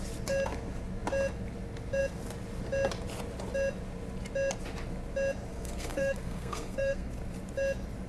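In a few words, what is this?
patient monitor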